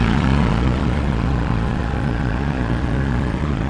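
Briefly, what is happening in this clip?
Small boat engine running steadily, an even low hum with no change in speed.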